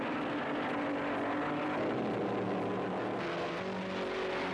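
Racing car engines running at speed as the cars go by, a steady drone whose pitch drops about two seconds in and shifts again later.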